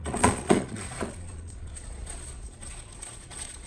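A few light clinks and rattles of small bagged parts being picked out of a pile within the first second or so, over a steady low hum.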